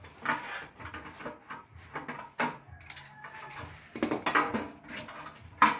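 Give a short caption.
Irregular sharp metallic knocks and clanks from a small steel panel-board enclosure being worked with a screwdriver as conduit is fitted to it.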